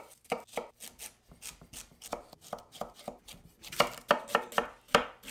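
Chef's knife chopping celery and then an onion on a wooden cutting board: a steady run of knife strikes against the wood, about four a second, louder and quicker near the end.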